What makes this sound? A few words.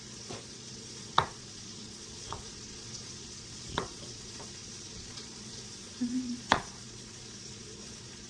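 knife chopping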